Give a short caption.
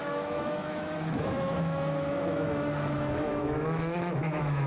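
Lola-Aston Martin B09/60's naturally aspirated 60° V12 running at racing speed, its note rising and falling with throttle and gear changes.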